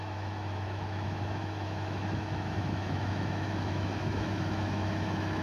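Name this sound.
tractor engine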